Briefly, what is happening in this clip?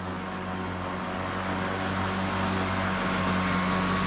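EGO cordless battery-powered walk-behind lawn mower, the lower-power single-blade model, running as it cuts grass: a steady electric motor and blade hum over a whirring hiss.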